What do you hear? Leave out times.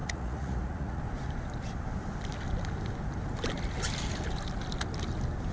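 Wind buffeting the microphone on a kayak out on open water, a steady low rumble with water noise.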